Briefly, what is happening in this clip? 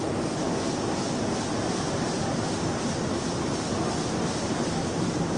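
Zangs 117 Schiffli embroidery machine running.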